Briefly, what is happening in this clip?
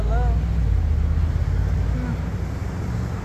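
City street traffic.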